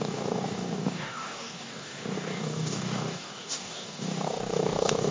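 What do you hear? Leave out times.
Ginger tabby cat purring while being stroked.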